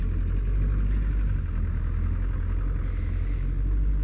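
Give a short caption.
A car engine running and revved.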